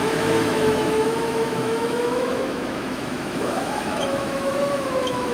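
A refrigerant recovery/recharge machine running with a steady mechanical hum, its tone drifting slowly up and down in pitch, with a couple of faint clicks from the keypad near the end.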